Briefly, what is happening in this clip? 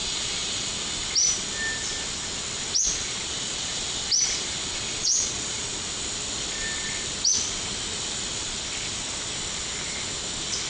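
Forest ambience.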